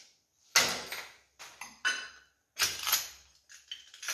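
Irregular clinks and clatters of hard objects, about four of them spread over a few seconds, each fading quickly.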